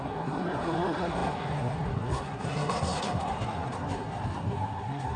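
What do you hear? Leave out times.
Bombardier CR4000 tram rolling around a tight street curve at close range: a rumble of wheels on the grooved rails.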